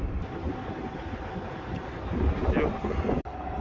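Wind buffeting the microphone over a steady hum, with faint voices a little past the middle.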